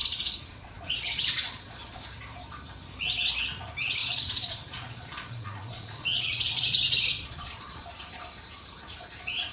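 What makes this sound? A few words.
songbird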